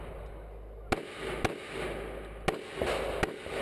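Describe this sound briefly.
Pistol shots fired in a timed run, about fifteen in all.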